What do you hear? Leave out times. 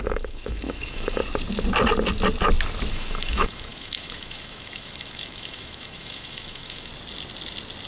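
Underwater ambience picked up by a camera on a speargun: a steady, faint crackling hiss.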